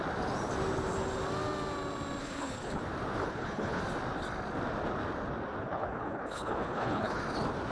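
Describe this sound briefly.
Wind rushing over the nose-mounted camera of an RC foam plane in flight, mixed with the whine of its electric pusher motor and propeller.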